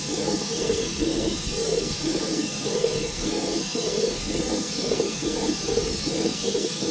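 Coredy R750 robot vacuum running in spot-clean mode on a hard floor: steady suction-motor noise with a thin high whine and a low hum that pulses about twice a second as it circles.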